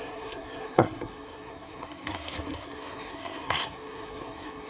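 A drinking glass set down on a table with a sharp knock about a second in, a smaller knock just after, then a few soft clicks and a brief rustling noise near the end, over a steady faint hum.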